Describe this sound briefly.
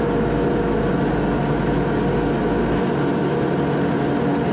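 Case IH Magnum 250 tractor's diesel engine and Krone mower drive running steadily under load while mowing, a steady hum of several tones over rough machine noise.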